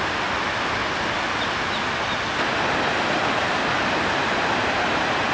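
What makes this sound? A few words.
ambient noise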